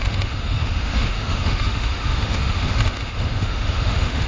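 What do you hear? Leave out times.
Aprilia Tuareg 660's parallel-twin engine running steadily as the motorcycle cruises, heard from the rider's chest with heavy wind noise on the microphone.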